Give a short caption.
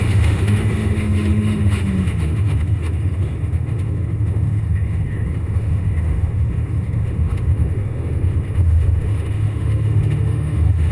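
Mazda Miata's four-cylinder engine running hard at track speed, heard from the open cockpit with wind rushing past.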